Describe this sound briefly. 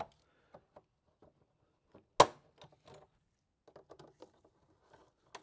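Tongue-and-groove pliers clicking and clacking against a hose clamp on a plastic air intake hose, with handling rustle between the clicks. The clicks come singly and irregularly.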